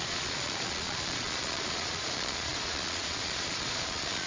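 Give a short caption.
Steady rush of a tall waterfall, Tiger Falls, and its stream, an even, constant noise of falling and running water.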